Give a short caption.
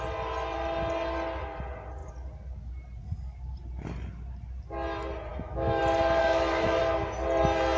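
Approaching CSX diesel freight locomotive's multi-chime air horn sounding its grade-crossing warning.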